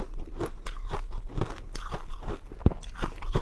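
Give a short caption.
A pink, crumb-coated block of ice being bitten and chewed close to the microphone.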